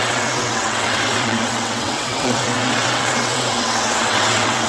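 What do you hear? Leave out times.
Small Bissell vacuum cleaner running on a thick shag rug: a steady motor hum and rushing air, shifting slightly as it is pushed back and forth.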